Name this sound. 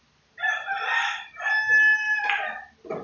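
rooster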